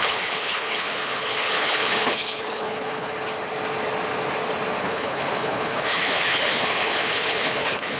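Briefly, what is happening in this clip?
Fabric-roll packing machine running as it sleeves a cloth roll in plastic film.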